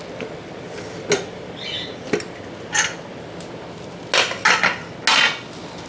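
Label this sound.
pressure cooker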